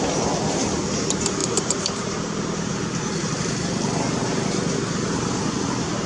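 A motor running steadily with an even hum, and a quick run of about six sharp clicks between one and two seconds in.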